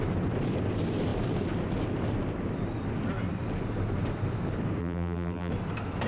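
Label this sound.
forklift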